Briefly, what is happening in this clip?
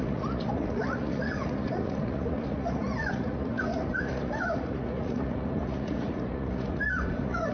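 A litter of three-week-old Australian Labradoodle puppies whimpering and squeaking in short, high yips scattered throughout.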